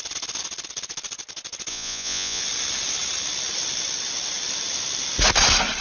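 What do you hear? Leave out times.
Rattlesnake shaking its tail rattle: a continuous dry, hissing buzz.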